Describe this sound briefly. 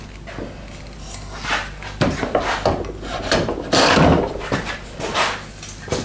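Hand plane scraping over a wooden board in a long run of quick back-and-forth strokes, taking off shavings.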